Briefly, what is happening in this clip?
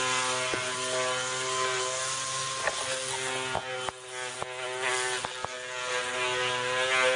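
Cordless orbital sander running steadily with an even motor whine while it sands the surface of a PVC pipe tee, roughing it up to give fibreglass resin a tooth.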